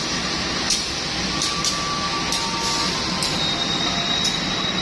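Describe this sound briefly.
Diesel locomotive of a standing passenger train running at idle, a steady rumble.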